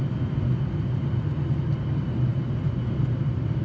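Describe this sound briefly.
Steady cabin noise inside a SpiceJet Boeing 737 descending in cloud: the turbofan engines and airflow make a low, even rumble with a faint, steady high whine above it.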